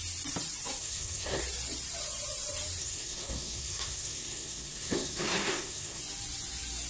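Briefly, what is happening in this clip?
Metal spoon clinking and scraping against a plastic bowl and a plate as sauce is scooped and spooned over fried food, in scattered taps and short scrapes.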